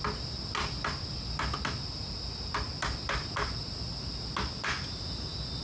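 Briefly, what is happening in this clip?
Steady high-pitched insect chorus, like crickets or cicadas.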